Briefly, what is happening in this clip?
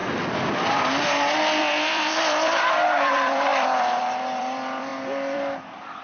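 Rally cars driven flat out in turn: engines revving high and dropping back through gear changes, with tyres squealing and skidding as the cars slide sideways.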